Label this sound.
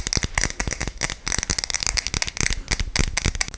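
glass jar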